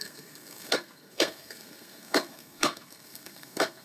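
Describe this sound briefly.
Mason's tool strikes on a sandstone block, dressing a stugged finish.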